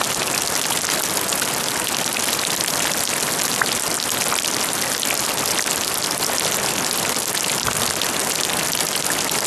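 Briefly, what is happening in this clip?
Steady rain falling, with many separate drops hitting close by.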